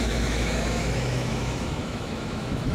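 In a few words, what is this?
bus engine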